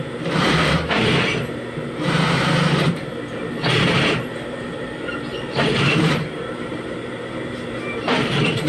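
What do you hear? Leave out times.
JUKI industrial sewing machine stitching in about a dozen short runs, starting and stopping as the fabric is fed through, with a steady motor hum in between.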